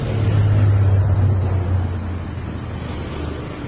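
City bus passing close by, its engine a low rumble that swells about half a second in and fades after about two seconds, over steady road-traffic noise and some wind on the microphone.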